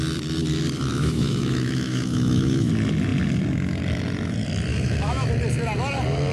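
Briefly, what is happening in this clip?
230cc dirt bike engines running on a motocross track, the pitch rising and falling again and again as riders open and close the throttle and shift.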